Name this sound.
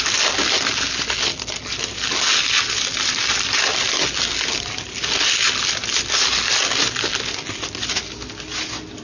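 card pack wrapper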